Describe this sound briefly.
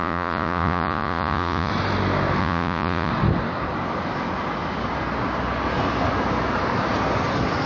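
Steady road traffic noise.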